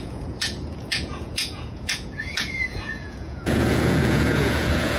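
A toddler's small hammer tapping a broken concrete slab: sharp knocks about two a second, six in all. About two-thirds through, the knocking gives way abruptly to a steady outdoor background noise.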